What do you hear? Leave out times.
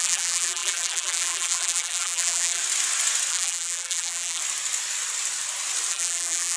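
KATO N-gauge model of the E257 series 5500 running on layout track: a steady whirring and rattling of the small motor, gears and wheels on the rails, with a faint hum that wavers slightly as it runs.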